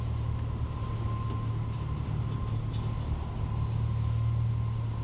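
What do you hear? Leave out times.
Steady low rumble of running machinery, with a faint steady high whine over it and a few light ticks.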